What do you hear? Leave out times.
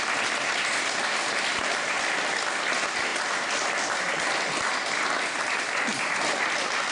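Audience applauding: dense, steady clapping from many hands.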